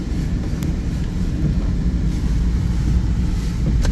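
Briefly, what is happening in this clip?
Steady low road rumble of a moving car heard from inside the cabin, engine and tyres on a wet, slushy road, with a few faint ticks scattered through it.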